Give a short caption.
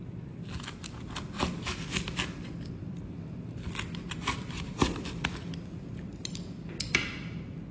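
Pizza-cutter wheel rolling through a crisp chickpea-flour zaatar flatbread against a wooden cutting board: several separate bursts of crackling crunch and scraping, over a low steady hum.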